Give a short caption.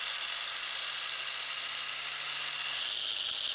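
Electric angle grinder starting up and running, its cutting disc pressed into raw meat.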